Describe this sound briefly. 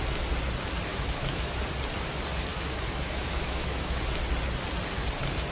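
Steady rain falling, an even, unbroken hiss.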